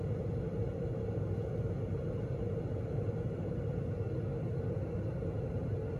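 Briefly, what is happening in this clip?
Steady cabin noise of an airliner in flight: an unbroken rush of air and engine drone with a constant hum.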